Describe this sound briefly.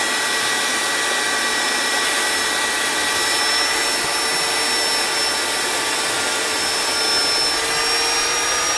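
Vacuum cleaner running steadily: a rushing air hiss with a constant motor whine, its pitch lifting slightly a few times.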